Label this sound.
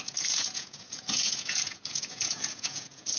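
aluminium foil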